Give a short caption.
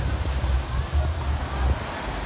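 Wind buffeting the microphone in a loud, uneven low rumble over the wash of surf.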